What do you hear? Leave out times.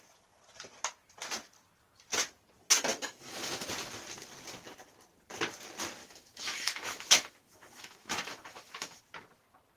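Bubble wrap and brown packing paper rustled and crinkled by hand in a cardboard box, in irregular bursts with a few louder sharp crackles.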